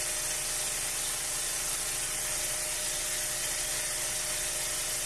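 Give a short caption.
Breeders Hacks neonatal nose-suction machine's electric pump running steadily on its lowest setting: a constant motor hum with hiss, as its tube draws mucus from a congested newborn puppy's nose.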